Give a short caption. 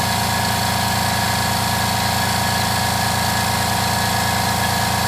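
Tank-mounted airbrush air compressor running steadily as it fills its tank with air, an even motor hum with no break.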